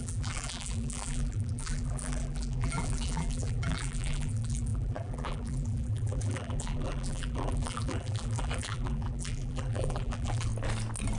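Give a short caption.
Close-miked eating by hand: fingers squishing and mixing curd rice against a glass bowl, and chewing, with many soft clicks and wet smacks. A steady low hum runs underneath.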